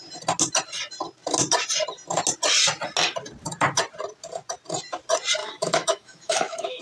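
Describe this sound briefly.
Large steel tailoring scissors snipping small cuts into blouse fabric: a quick, irregular series of short, crisp snips with brief pauses between them.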